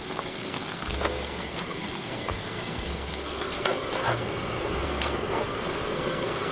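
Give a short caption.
Food frying and sizzling in a pan while being stirred, with a metal spatula and fork scraping and tapping against the pan now and then.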